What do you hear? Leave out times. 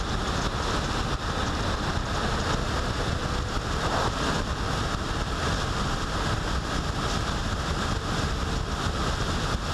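Steady wind rush and road noise from a vehicle driving along a sealed road at speed, with wind buffeting the camera's microphone.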